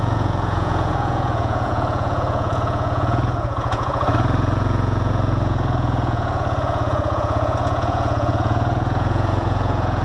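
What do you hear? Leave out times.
ATV engine running steadily while the machine is ridden along a dirt trail, a low drone with a whine that rises and falls a little with the throttle.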